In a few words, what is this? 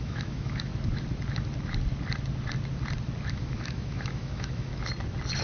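fishing reel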